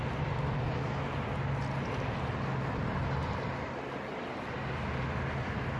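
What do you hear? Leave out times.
Steady rushing noise of a Onewheel Pint electric board ridden at speed on pavement: wind on the microphone and tyre noise.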